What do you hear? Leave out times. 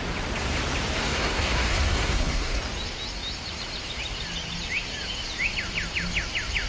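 Forest ambience.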